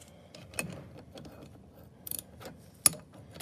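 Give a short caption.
Ratchet wrench turning the press screw of a chain riveting tool on a new motorcycle drive chain.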